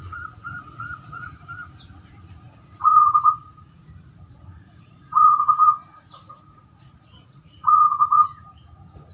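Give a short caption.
Zebra dove (perkutut) cooing.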